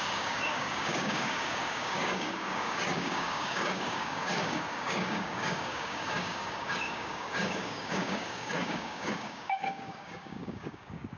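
BR Standard Class 5 No. 73129, a Caprotti-valve-gear 4-6-0 steam locomotive, working under steam with steady hiss from its cylinders. Its exhaust beats start about a second apart and come closer and closer together as it gathers speed. A whistle note ends just at the start.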